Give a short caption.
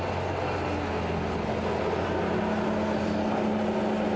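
Diesel engine of a Liebherr R 944 C crawler excavator running steadily under working load during demolition.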